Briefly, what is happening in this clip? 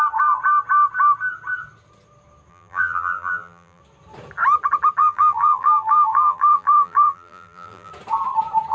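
Zebra doves (perkutut) cooing.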